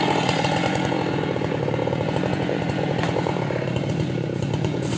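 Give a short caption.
Gasoline chainsaw cutting into the base of a large red oak during felling, running under load with its engine speed dipping and recovering as it works in the cut.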